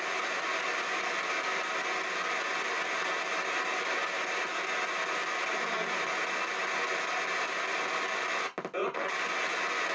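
PSB-7 spirit box sweeping through radio frequencies in reverse, played through stereo speakers as a steady hiss of radio static. It briefly cuts out about eight and a half seconds in.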